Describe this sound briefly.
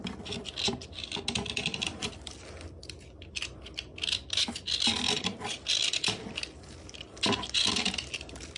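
A snap-off utility-knife blade scraping a lump of dry white clay in short runs of scratchy strokes, with pauses between them and a few sharp ticks.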